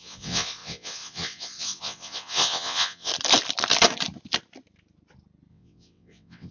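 Plastic trading-card pack wrapper torn open and crinkled by hand, a dense crackly rustle that stops about four and a half seconds in, followed by a few faint ticks of cards being handled.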